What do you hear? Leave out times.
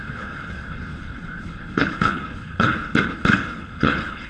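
Distant aerial fireworks bursting.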